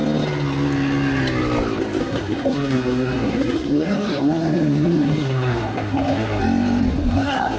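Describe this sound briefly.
Kamax KMX 250 two-stroke dirt bike engine being ridden on a trail, revving up and falling back again and again as the throttle is worked.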